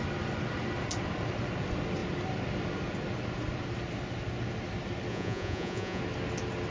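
Steady low rumble of ship engines from a passing container ship and its tug, with a faint hum that rises a little about four and a half seconds in and scattered light ticks.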